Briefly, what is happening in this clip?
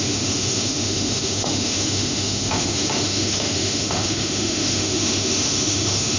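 Chicken strips, onion and bell peppers sizzling steadily in a nonstick frying pan while being stirred with a wooden spatula, which knocks and scrapes against the pan now and then.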